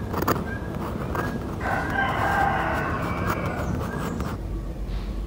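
A rooster crows once, one crow of a little under two seconds, heard faintly.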